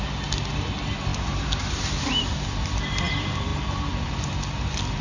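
Outdoor ambience: a low steady rumble with scattered light clicks and taps, and a single short high chirp a little past two seconds in.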